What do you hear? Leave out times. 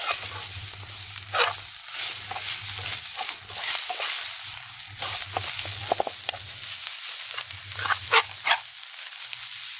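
Fried rice with greens sizzling in a frying pan as it is stirred.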